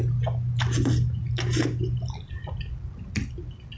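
A person chewing a mouthful of spaghetti close to the microphone, with several sharp wet mouth smacks in the first two seconds and fainter ones after.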